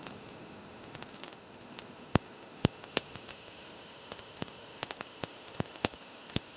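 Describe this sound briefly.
Charcoal forge fire crackling and popping as the cleaver blank heats in the coals, with irregular sharp snaps over a steady hiss.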